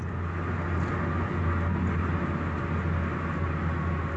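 Steady road noise inside a car cabin at highway speed: a low drone with an even hiss of tyres on the road.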